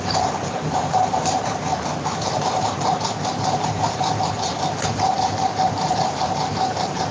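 Background room noise through the microphone: a steady hum with a faint regular ticking, about four ticks a second, and one sharp click about four and a half seconds in.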